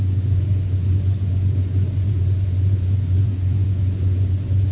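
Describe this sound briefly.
A steady low hum, even throughout, with a faint rumbling haze above it.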